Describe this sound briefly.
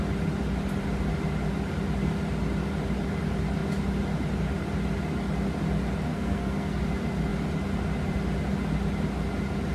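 Cabin noise inside a 2019 Nova Bus LFS city bus under way: a steady running hum with several steady tones.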